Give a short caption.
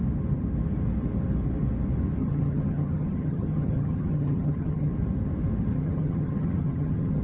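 Airbus A320 cabin noise in the climb, heard from a window seat by the wing: a steady, deep rumble of the engines and the airflow, with a faint steady hum above it.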